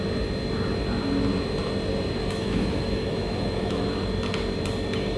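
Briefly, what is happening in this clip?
Steady low hum with a few light clicks and taps of hand work on a popsicle-stick model, as small pieces and a hot glue gun are handled.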